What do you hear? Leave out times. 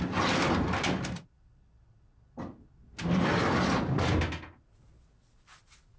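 Top drawer of a metal filing cabinet rolling open on its runners.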